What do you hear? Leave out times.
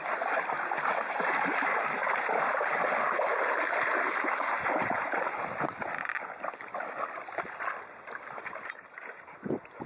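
Shallow sea water splashing and sloshing as dogs wade and swim.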